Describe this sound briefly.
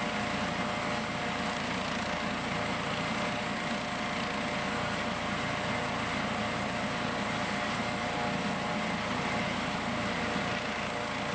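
Eurocopter EC155 helicopter running on the ground with its rotors turning: a steady turbine whine with several constant high tones over the rotor and engine noise, unchanging throughout.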